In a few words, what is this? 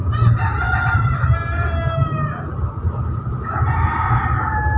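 rooster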